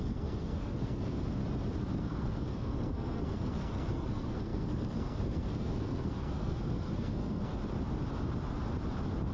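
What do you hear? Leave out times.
Steady wind buffeting the microphone: a dense, unbroken low rumble with no distinct events.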